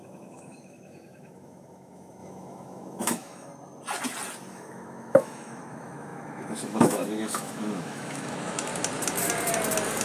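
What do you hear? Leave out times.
A few sharp knocks of a scoop and stirring stick against a plastic bucket.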